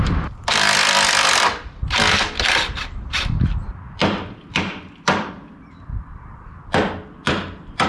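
A second-long scraping, rattling burst about half a second in, then nine sharp hammer blows on the steel front suspension of a bare car chassis, in three quick groups of three.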